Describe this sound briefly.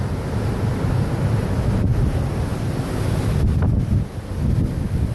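Hurricane-force wind gusting through palm trees with heavy rain, the gusts buffeting the microphone in surges.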